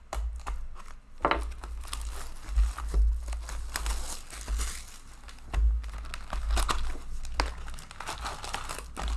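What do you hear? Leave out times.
Foil wrappers of 2019-20 Upper Deck hockey card packs crinkling and tearing as the packs are handled, stacked and torn open by hand, with dull thumps of packs set down on the counter.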